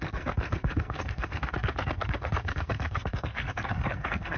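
Rapid scrubbing strokes on an iPad's glass screen while erasing handwriting with a small eraser tool: a fast, irregular run of scratchy taps and rubs.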